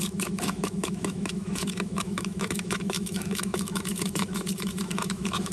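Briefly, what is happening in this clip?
A steady engine-like motor hum runs underneath rapid, dense clicking and scraping from a knife stirring a thick yellow mixture in a plastic tub.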